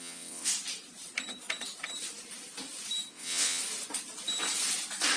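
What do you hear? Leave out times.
Canon imageRUNNER copier control panel giving short, high key-press beeps, about ten of them in small clusters, as values are keyed in and OK is pressed. Several brief swells of soft hiss come in between them.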